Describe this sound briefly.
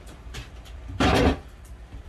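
Kitchen handling noises from cookware and cupboards: a few short knocks and rattles.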